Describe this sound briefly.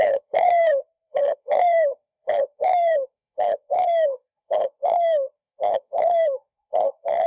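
Spotted dove (tekukur) cooing, a bird-lure call: loud, repeated short coos in phrases.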